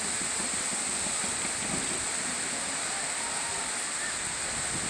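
Steady murmur of a large outdoor crowd of spectators, mixed with wind noise on the microphone.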